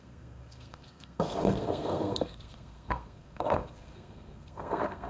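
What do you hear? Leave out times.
Painted metal caliper brake parts being handled and set down on a hard surface: a short scrape, two sharp clicks.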